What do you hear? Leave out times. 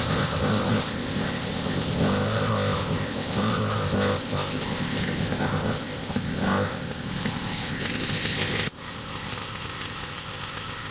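Hydraulic pump of a homemade 1/8-scale Cat 390F RC excavator running under load while it digs, its whine dipping in pitch and recovering with each boom and bucket movement.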